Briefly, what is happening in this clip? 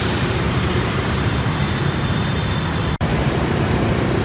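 Busy road traffic: a steady stream of motor scooters and small motorbikes running past with cars among them, a continuous mix of engine and tyre noise.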